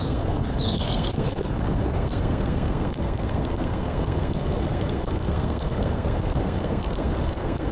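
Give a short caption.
Outdoor ambience.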